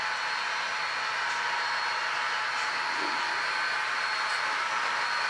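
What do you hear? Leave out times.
HO scale model diesel locomotives running in a consist, giving a steady mechanical running noise with a high steady whine over it.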